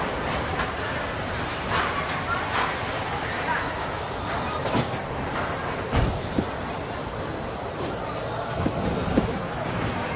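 Spinning coaster car rolling slowly along its track through the station, a steady rumble with scattered knocks and clacks as it inches forward in the queue of cars.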